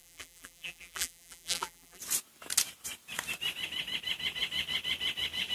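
Cats eating from a plate: faint wet clicks of chewing at first, then, about halfway through, a rapid even run of short high squeaky chirps, about six a second.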